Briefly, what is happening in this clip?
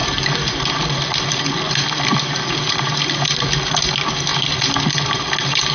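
Fire crackling.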